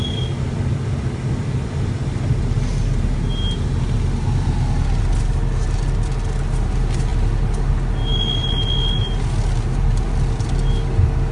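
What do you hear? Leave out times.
A van's engine and tyres rumble steadily from inside the cabin as it rolls slowly along a street.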